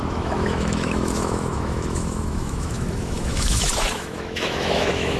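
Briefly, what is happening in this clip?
A boat's motor running steadily at low speed.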